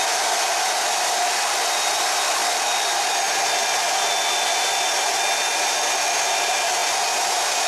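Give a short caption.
Mini vertical metal-cutting band saw switched on and running steadily, cutting through round bar stock clamped in a vise.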